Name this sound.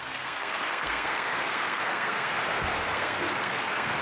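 audience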